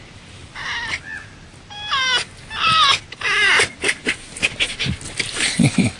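A tame red fox gives a series of high whining calls whose pitch wavers up and down. These are followed by a run of quick, short clicking sounds over the last couple of seconds.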